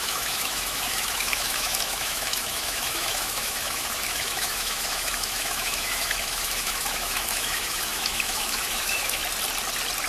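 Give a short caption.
Water running and trickling steadily, with small splashes.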